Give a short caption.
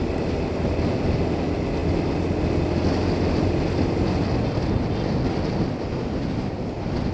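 Motorcycle cruising at highway speed: steady wind rush on the microphone over the engine's even drone.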